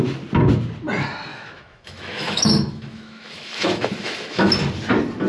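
A metal van fuel tank being shoved and shifted up into position by hand: a series of knocks and bumps, the loudest about a half and two and a half seconds in, the second with a brief metallic ring, then a run of smaller knocks.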